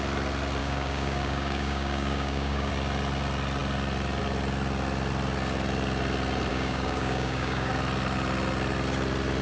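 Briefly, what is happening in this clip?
Sonalika DI 35 tractor's diesel engine running hard at a steady speed under heavy load while dragging a disc harrow through soft soil.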